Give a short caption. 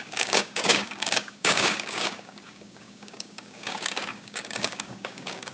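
Large clear plastic bag of tortilla chips crinkling and crackling in irregular spells as a baby's hand grabs and pats at it, with short pauses between.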